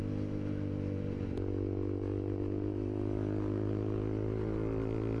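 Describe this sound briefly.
TVS Apache RTR 200 4V's single-cylinder engine running through a full-system aftermarket exhaust while riding, its note rising and falling slowly with the throttle.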